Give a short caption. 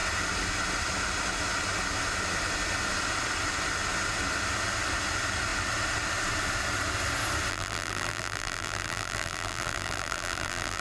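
Model jet turbine engine of a radio-controlled Aermacchi MB-339 scale jet running steadily in flight: a high whine over a constant rush of airflow, heard from inside the model's cockpit. The whine shifts slightly in pitch a few times as the throttle changes.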